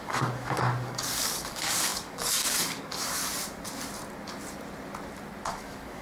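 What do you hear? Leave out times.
Stiff brown pattern paper rustling and crackling as cut pattern pieces are handled and laid out on a table.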